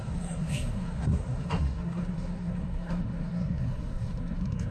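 Inside a BRT bus: a steady low drone of the bus's running drive, with a few short clicks and knocks.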